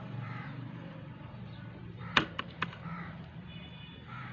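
Hand-held onion cutter and sliced onion handled over a plastic tray: one sharp click a little over two seconds in, then two lighter ticks, over a low steady background hum.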